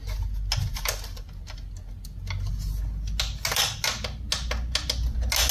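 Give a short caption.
Irregular plastic clicks, snaps and knocks of a toy gel blaster being handled and its parts fitted, with a few louder sharp clacks.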